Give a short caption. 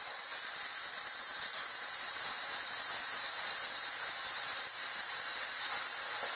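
Air plasma cutter cutting through 1/8-inch steel plate: a loud, steady hiss of the arc and compressed air.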